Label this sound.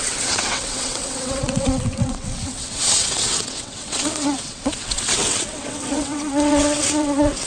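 flying insect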